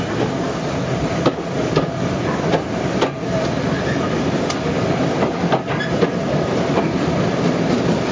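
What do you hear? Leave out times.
Steady rumble and clatter of a heritage railway coach's wheels running over the track, heard through an open carriage window.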